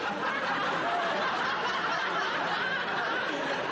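Audience laughing, loud and sustained.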